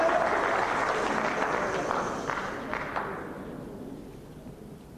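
Spectators applauding in a sports hall, the applause dying away over about three seconds, with a few last single claps before the hall goes quiet.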